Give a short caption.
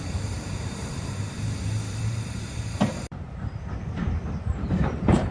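Steam hissing steadily from the 1899 Taff Vale Railway O2 class tank locomotive No. 85.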